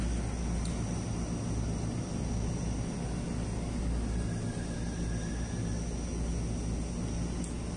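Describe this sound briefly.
Steady low machine hum under a scattering of light clicks and knocks from a telescopic fishing rod being handled.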